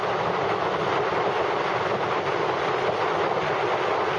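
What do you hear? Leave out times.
Steady wind rush and road noise from a motorcycle travelling at highway speed.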